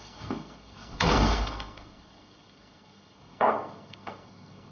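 A back door slamming shut about a second in, followed by another sharp knock about two and a half seconds later.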